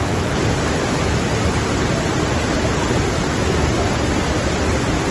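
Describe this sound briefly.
Rocky forest stream rushing over boulders in small cascades.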